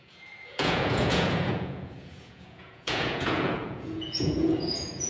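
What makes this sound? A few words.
metal door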